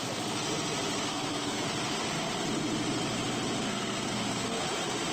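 Hyundai EF Sonata gasoline engine on a bare training stand, idling steadily with an even beat.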